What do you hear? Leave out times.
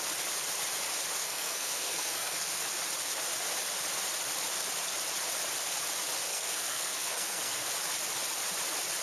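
Fast river rapids rushing over rocks: a steady, loud rush of water.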